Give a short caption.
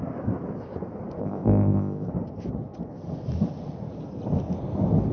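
Thunder rumbling.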